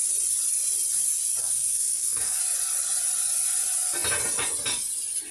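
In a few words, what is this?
kitchen tap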